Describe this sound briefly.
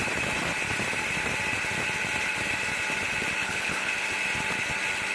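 Electric angle grinder spinning a blade inside a lidded stainless steel pot, grinding grain: a loud steady high whine over the rattle of grain against the blade and pot.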